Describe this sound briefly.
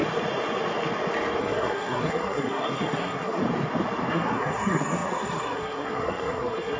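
Container freight train's wagons rolling past on the rails, with a dense rumble of wheels and thin high squealing from the wheels.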